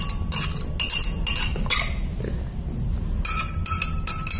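A metal spoon clinking against the inside of a glass tumbler while stirring sugar and salt into warm water to dissolve them. The clinks come quickly, about four a second, stop for a second or so midway, then start again.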